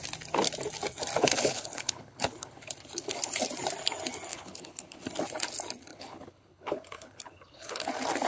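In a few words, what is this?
toy truck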